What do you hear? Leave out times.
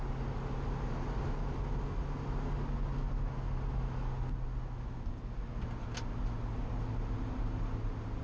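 Car engine heard from inside an open-topped, stripped-out cabin, its pitch falling slowly as the car slows, under steady wind and road noise.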